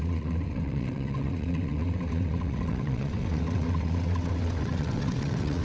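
Rice combine harvester's engine running steadily with a low, even hum and mechanical clatter.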